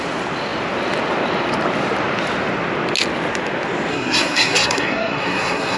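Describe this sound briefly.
Steady wash of calm sea water lapping around a float tube.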